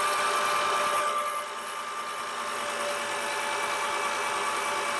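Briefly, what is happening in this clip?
Powerwinch P92001 electric lift winch on a popup camper running under load as it raises the roof.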